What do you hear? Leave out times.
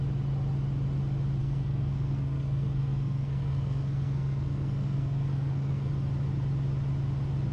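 Helicopter in flight: the steady, loud drone of rotor and engine, with a strong unchanging low hum.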